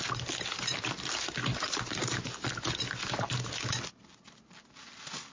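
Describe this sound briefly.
Hands squeezing, stretching and kneading slime, with dense crackling, popping and tearing sounds.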